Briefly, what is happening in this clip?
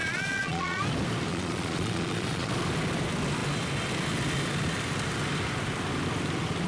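Honda Win motorcycle's small single-cylinder four-stroke engine running steadily under way, with wind noise and surrounding scooter traffic.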